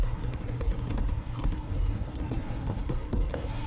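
Typing on a computer keyboard: an irregular run of quick key clicks, over a low steady hum.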